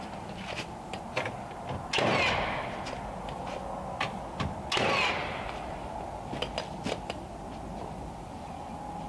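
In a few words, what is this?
nail gun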